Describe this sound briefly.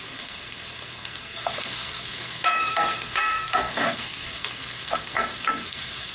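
Diced onions sizzling in hot oil in a cast iron skillet.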